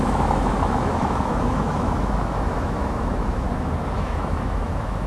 bergen: marktstraße - the city, the country & me: cobbled road
cars passing on the cobbled road
the city, the country & me: march 5, 2013